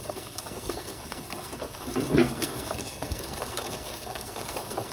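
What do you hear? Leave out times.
Flock of domestic pigeons crowding a grain bowl: wings flapping and fluttering, beaks pecking at grain, and pigeons cooing.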